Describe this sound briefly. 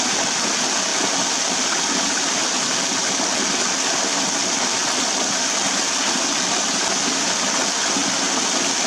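Small waterfall pouring off a rock overhang in thin streams and drops, splashing into a shallow pool: a steady, bright hiss of falling water.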